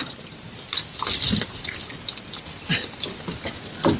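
A few short, irregular clicks and knocks from fishing rod and tackle being handled on a boat, over a faint steady hiss.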